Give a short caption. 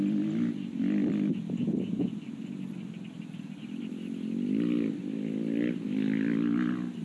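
A vehicle engine revving in several surges.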